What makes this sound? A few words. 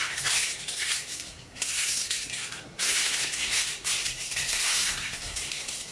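paper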